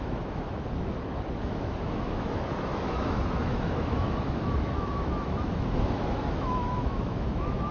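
Steady sea surf washing on the beach, with wind buffeting the microphone. A few faint short whistle-like chirps come in the second half.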